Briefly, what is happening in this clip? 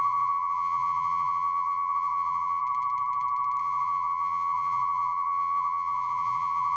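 Test-record track of 1000 Hz and 1125 Hz tones with a 13 Hz low-frequency signal, played by an Audio-Technica AT3600L cartridge on a Dual 721 turntable. It is one step of a tonearm resonance test. A steady high tone with a slight rapid wobble starts a moment in, over a faint low hum.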